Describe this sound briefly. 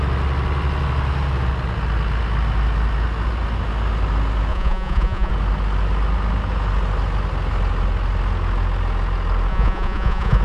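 John Deere 3650's 5.9-litre six-cylinder diesel engine running steadily at low revs.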